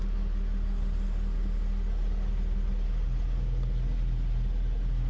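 Vauxhall Astra GSi rally car's engine idling steadily, heard from inside the stripped cabin, its low note changing slightly about three seconds in.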